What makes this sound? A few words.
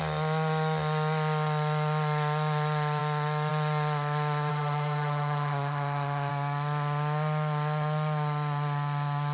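chainsaw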